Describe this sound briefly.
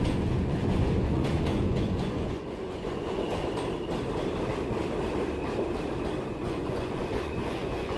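New York City subway train (F or G local) running through the station with a steady rumble and a rapid clickety-clack of wheels over rail joints.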